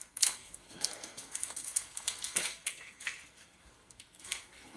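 Short clicks and rustles of things being handled and moved on a kitchen counter, busiest over the first three seconds and then thinning out.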